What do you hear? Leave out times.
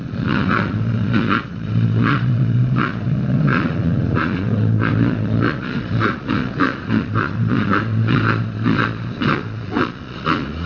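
Exhaust chuffs of three steam locomotives working hard together at the head of a train, over steam hiss.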